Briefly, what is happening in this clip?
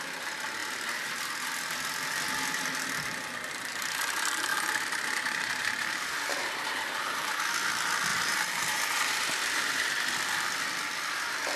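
Lionel 58 rotary snowplow running on three-rail O gauge track: the steady whir of its electric motor and gears with a rattle of wheels on the rails. The level rises and falls a little as it goes around the loop.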